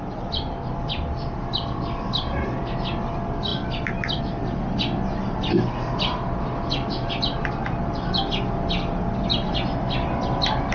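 Small birds chirping in the background, short high chirps repeating several times a second, over a steady faint hum. A brief low bump about five and a half seconds in.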